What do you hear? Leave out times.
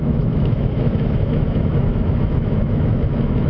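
In-cabin sound of a BMW 540's V8 cruising steadily on a wet road: a constant low engine drone mixed with road and tyre noise.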